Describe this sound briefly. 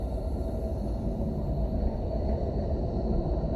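Bombardier Flexity Berlin low-floor tram running past close by, a steady low rumble of wheels on rail with a steady whine above it, growing slightly louder as it nears.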